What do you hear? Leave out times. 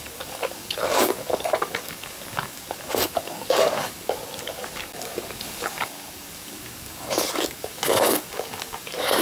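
Close-miked eating of jjajang instant noodles.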